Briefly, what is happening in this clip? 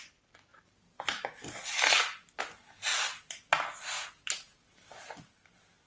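Kinetic sand being cut with a pointed tool and crumbled by hand in a plastic tray.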